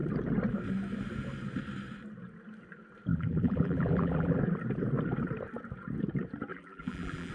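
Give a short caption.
Scuba diver breathing through a regulator underwater.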